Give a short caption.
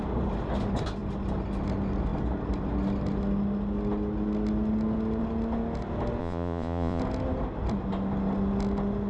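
BMW E90 325i race car's straight-six engine heard from inside the cabin, pulling hard through the gears: its pitch climbs, drops back at each upshift, and climbs again.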